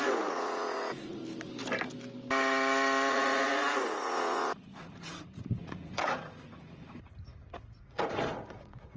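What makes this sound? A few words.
sawmill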